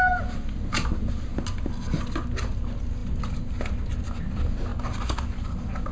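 A Cavalier King Charles spaniel puppy gives one short, high yip at the start, then a litter of puppies scuffles at play, with scattered clicks and rustles of paws and toys.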